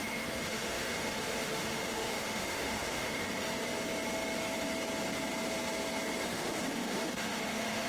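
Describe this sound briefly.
ILIFE V5S robot vacuum running steadily: an even rush of air under a constant whine from its suction fan.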